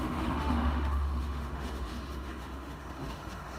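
Watercolour brush working cerulean blue paint onto paper: a faint, soft rubbing, strongest in the first second and a half.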